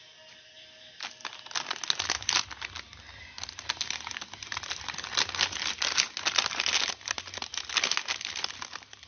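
Plastic bag of strawberry hard candy crinkling as it is handled, in irregular crackles that start about a second in and stop shortly before the end.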